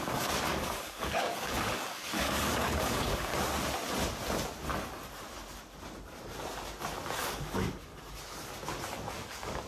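Rustling and crinkling of raincoats and rain gear being put on and adjusted, irregular scrapes and crackles that grow quieter toward the end.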